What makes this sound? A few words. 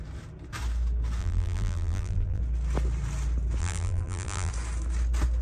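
plastic bag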